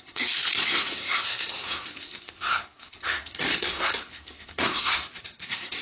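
Small dog panting in quick bursts as it plays, with scuffling and knocking from the dog and its ball on a concrete floor.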